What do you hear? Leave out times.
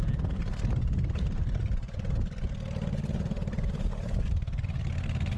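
Small outrigger fishing boat's motor running steadily while the boat is underway: a loud, continuous low rumble.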